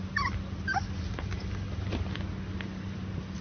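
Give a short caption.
Month-old Staffordshire bull terrier puppies whimpering.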